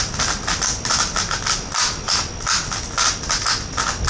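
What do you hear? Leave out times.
A WeiLong GTS v2 M speedcube being turned fast by hand.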